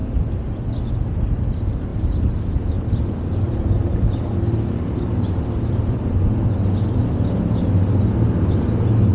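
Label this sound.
traffic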